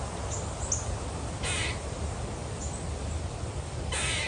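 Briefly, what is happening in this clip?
Birds calling.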